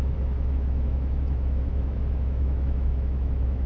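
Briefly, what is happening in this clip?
Steady low drone of a Scania S500 truck cruising at motorway speed, heard inside the cab: engine and road noise.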